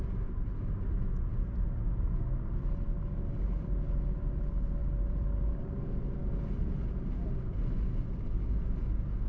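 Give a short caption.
Car driving on a city road, heard from inside the car.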